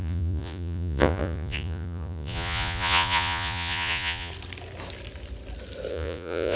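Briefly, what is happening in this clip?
Rustling and rubbing of the phone against fabric or a hand, picked up on its microphone, in bursts.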